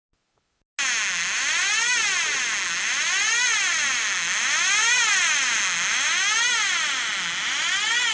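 Homemade transistor siren, a slow multivibrator sweeping the pitch of a second multivibrator that drives a loudspeaker. Its buzzy tone rises and falls smoothly about every second and a half, starting about half a second in and cutting off near the end. It does not sound like an air-raid siren, a fault the builder traces to too small a capacitor C1 in the slow multivibrator.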